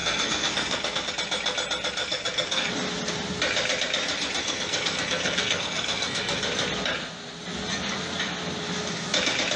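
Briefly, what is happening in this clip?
Quarry chain saw machine running as its long blade cuts into a marble block: a steady, loud mechanical drone with a constant hum, dipping briefly a few times.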